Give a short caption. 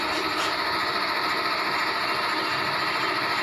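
Steady low hum and hiss of room background noise.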